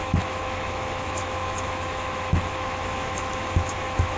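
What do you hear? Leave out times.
Steady electrical hum with a few fixed tones.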